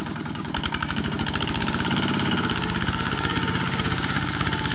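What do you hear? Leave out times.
Two-wheel walking tractor's single-cylinder diesel engine pulling a loaded rice trailer through mud, running steadily under load.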